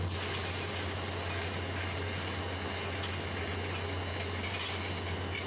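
Fried peanuts pouring from a pot into a paper-lined bowl: a steady rattling pour with a few small clicks of nuts and pot against the bowl, over a constant low hum.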